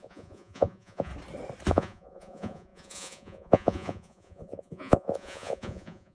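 Irregular knocks and thumps, roughly two a second, with one sharp knock near the middle.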